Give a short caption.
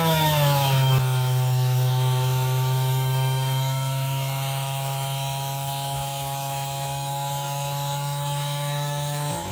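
Dremel rotary tool spinning up and running a small cut-off disc that cuts into an opal.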